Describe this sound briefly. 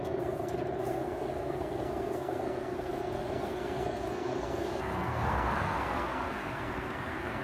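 Steady city-street traffic hum.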